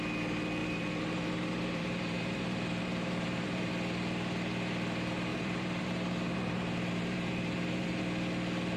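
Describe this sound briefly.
A large engine running steadily and loudly at close range.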